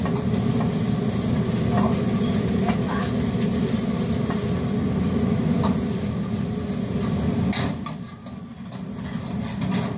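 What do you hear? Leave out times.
Gas wok burner running with a steady low rumble under food sizzling in the wok, while a metal ladle scrapes and clanks against the wok a few times.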